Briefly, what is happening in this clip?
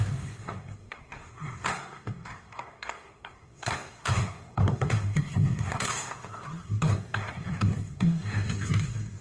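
Hands and a small screwdriver working on a plastic router case: irregular clicks, taps and scrapes as screws are backed out and the plastic shell is unclipped and lifted off the circuit board.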